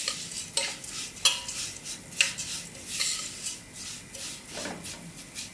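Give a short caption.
Metal spoon stirring and scraping fine vermicelli in a stainless steel pot, with irregular clinks and scrapes of the spoon against the pot, as the vermicelli browns in vegetable oil.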